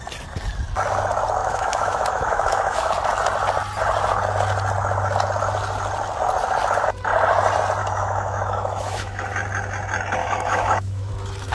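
WPL C24 RC crawler truck driving over dry leaves: a fast buzzing from its electric motor and gears with crunching and rattling. The sound breaks off briefly twice and stops near the end.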